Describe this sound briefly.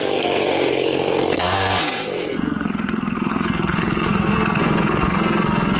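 Maestro Plus CS6500L two-stroke chainsaw dropping from full revs to idle as the cut through the teak trunk is finished.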